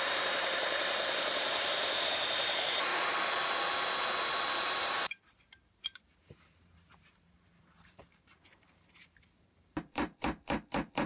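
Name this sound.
belt sander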